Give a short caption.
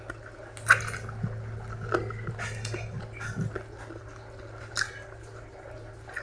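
Close-up eating sounds of spicy chicken feet being bitten, chewed and sucked off the bone by hand: irregular wet clicks, smacks and small crunches.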